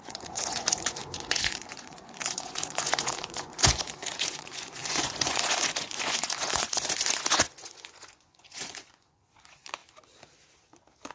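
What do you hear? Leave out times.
Cellophane shrink wrap crinkling and tearing as it is peeled off a cardboard perfume box. A few faint taps of handling come first.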